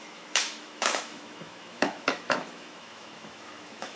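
Scissors snipping through a plastic toy package: about six short, sharp cuts at irregular intervals, with a quick run of three near the middle.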